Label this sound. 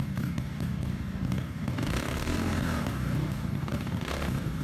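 motorcycle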